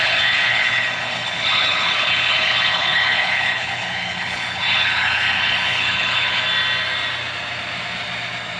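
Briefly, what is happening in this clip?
Sound-equipped model diesel locomotive: a steady engine rumble.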